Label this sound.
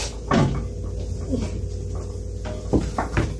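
microwave oven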